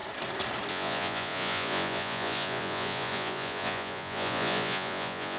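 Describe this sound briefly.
Hail and heavy rain drumming on a roof window's glass.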